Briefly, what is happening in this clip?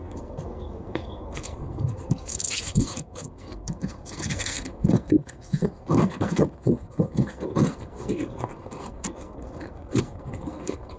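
Foam floor-insulation boards being fitted between wooden floor joists by gloved hands: irregular scraping and rubbing with scattered knocks and taps.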